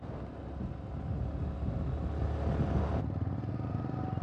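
Yamaha R15's single-cylinder engine running as the bike is ridden, getting louder over the first couple of seconds, with a rush of wind noise that stops about three seconds in.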